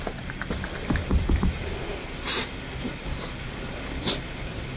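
A small dog rolling and rubbing itself on a towel and carpet to dry off after a bath: soft thumps and rustling from its scrambling, then two short hissing bursts about two seconds apart.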